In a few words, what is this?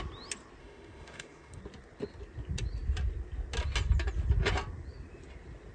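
rooster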